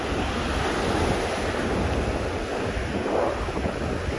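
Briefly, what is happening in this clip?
Ocean surf breaking and foamy wash running over the sand at the waterline, with wind buffeting the microphone.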